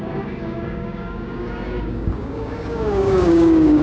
Scratchers Ln, West Kingsdown, Longfield, UK - British Superbikes 2005 ... FP1 ...
British Superbikes 2005 ... FP1 ... Audio Technica one point mic ...
26 March 2005